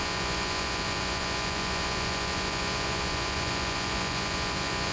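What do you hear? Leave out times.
Steady electrical hum with a hiss over it, unchanging throughout, with no other sound.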